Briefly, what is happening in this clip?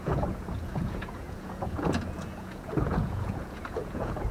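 Small fishing boat at rest on the water: irregular light knocks and splashes against the hull over a steady low hum.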